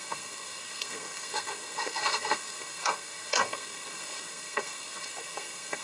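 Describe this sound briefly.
Irregular small clicks and taps of needle-nose pliers and a screwdriver working the plastic standoff clips that hold a circuit board.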